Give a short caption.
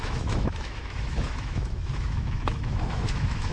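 Evil Wreckoning mountain bike running fast down a rocky trail: tyres crunching over loose stones and frequent sharp clacks and rattles as the bike hits rocks. Wind buffets the microphone under a steady low rumble.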